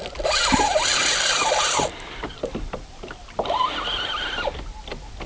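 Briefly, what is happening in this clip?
Water lapping against a plastic kayak hull while a spinning reel is worked to play a small hooked blackfin tuna.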